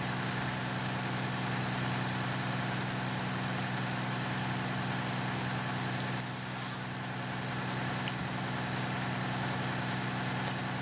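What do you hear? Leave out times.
Fire truck's diesel engine idling steadily, a constant low hum with an even rumble.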